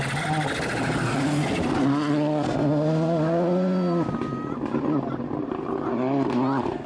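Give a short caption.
Volkswagen Polo rally car driven hard on a gravel stage: the engine revs up and down through gear changes, and gravel hisses and sprays under the tyres. Mid-way the engine pitch climbs.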